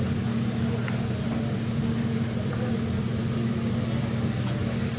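Steady low mechanical hum, most likely a kitchen ventilation fan, with a faint hiss above it and a few light taps.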